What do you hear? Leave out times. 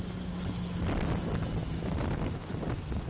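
Honda CB400 motorcycle riding at road speed, its engine note steady but shifting pitch a few times, under loud wind buffeting on the microphone.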